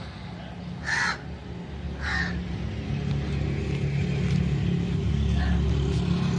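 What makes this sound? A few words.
crow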